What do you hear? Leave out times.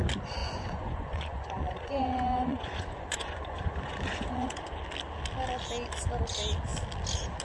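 Steady low rumble of wind on the microphone mixed with quad roller-skate wheels rolling over a hard court surface, with scattered clicks and knocks.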